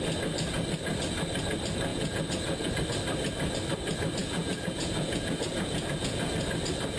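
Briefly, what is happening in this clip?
Pannier tank steam locomotive running steadily along the line, picked up from a camera mounted on the front of the engine: a continuous rumbling running noise with a fast, even pulsing.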